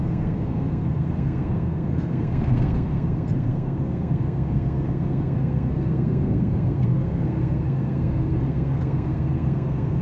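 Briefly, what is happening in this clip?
Car driving at road speed, heard from inside the cabin: a steady low engine hum with tyre and road noise.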